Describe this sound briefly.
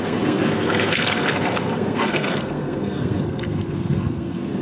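Shallow muddy water splashing and sloshing in quick, irregular bursts as hands grope in it for catfish.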